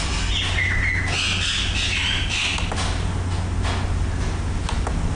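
A few sharp computer mouse clicks as on-screen buttons are pressed, over a steady low hum. About a half to two and a half seconds in there is a run of high chirps.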